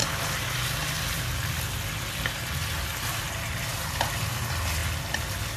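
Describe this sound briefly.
Marinated pork chops sizzling as they fry in hot oil in a nonstick wok.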